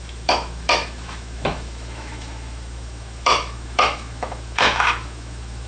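A metal knife blade clicking and tapping against the bottom and sides of a glass baking dish while cutting through a layered dessert with a graham cracker crust: about seven sharp clicks at uneven intervals, the loudest a little past the middle.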